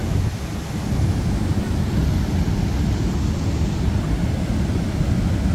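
A large waterfall rushing: a steady, even roar of falling water.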